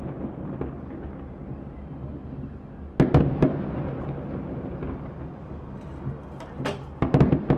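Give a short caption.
Aerial fireworks shells bursting.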